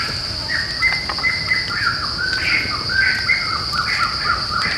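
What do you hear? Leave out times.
Forest ambience: a steady high-pitched insect drone.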